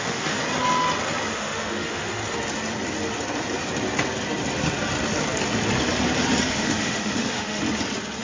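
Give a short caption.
Battery-powered plastic toy train running steadily around plastic track: its small electric motor whirring and its wheels rattling over the track joints.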